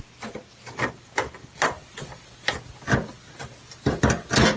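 Phillips screwdriver loosening the screws that hold a PC power supply to the back panel of the steel case: a string of irregular small clicks and scrapes as the screws turn, the loudest pair about four seconds in.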